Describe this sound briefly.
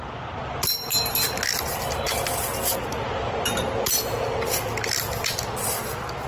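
Air-gun target shooting: about ten sharp, irregularly spaced cracks of BB or airsoft shots and hits on targets.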